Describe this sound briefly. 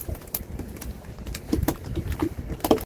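Steady low rumble of a small fishing boat at sea in the wind, with scattered sharp knocks and clicks from gear being handled on deck.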